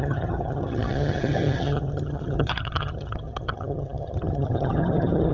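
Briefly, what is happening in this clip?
A scuba diver breathing through a regulator underwater.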